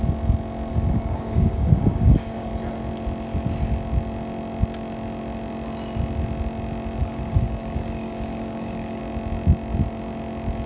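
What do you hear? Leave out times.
Steady electrical hum made of several held tones.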